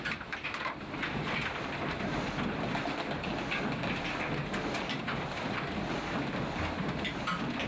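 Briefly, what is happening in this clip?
Old water mill running: a steady rush of water with a dense patter of rattles from its turning gear wheels and belt-driven pulleys.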